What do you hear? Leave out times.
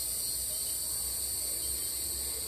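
Steady high-pitched insect chorus in the background, with a low rumble underneath.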